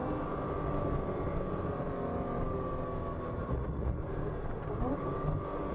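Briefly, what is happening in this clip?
Porsche Cayman 987.2's 2.9-litre flat-six heard from inside the cabin, driven hard.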